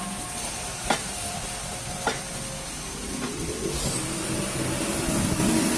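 Heavy diesel vehicle engine running, with two sharp knocks early on, then growing louder from about halfway through as the engine note rises.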